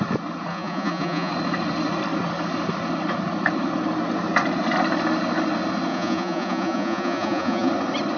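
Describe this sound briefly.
Diesel engines of a Shantui crawler bulldozer and a dump truck running steadily, with scattered knocks and clatter of rock being pushed and tipped.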